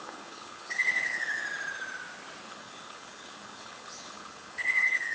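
Ruddy kingfisher calling twice: two long, falling calls about four seconds apart, over a steady hiss of forest ambience.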